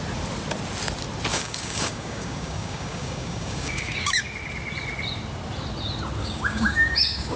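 Border collie biting a squeaky tennis ball, giving short high squeaks: one held squeak with a quick pitch slide about halfway through, then several shorter squeaks near the end.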